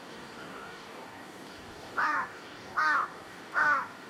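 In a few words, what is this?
crow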